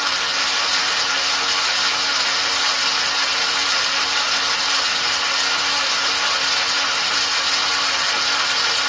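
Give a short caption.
Motor of an enMotion automatic paper towel dispenser running continuously, a steady mechanical hum with several held pitches that do not change.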